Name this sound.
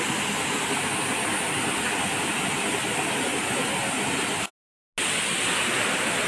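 waterfall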